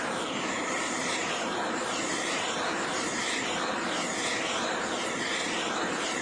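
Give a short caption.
Handheld gas torch burning with a steady, loud hiss.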